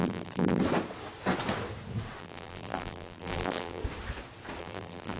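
A handful of irregular knocks and thumps, a couple close together at the start and more spread out after, from someone moving through an empty room with a handheld camera.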